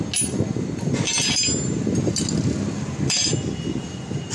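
Steel pieces clinking against a steel worktable, about five sharp metallic clinks, over a steady low rumble.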